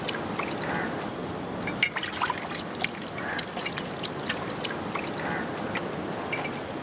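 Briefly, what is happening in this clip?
Water trickling and dripping with many small clicks and splashes, from raw chicken pieces being washed and handled in water.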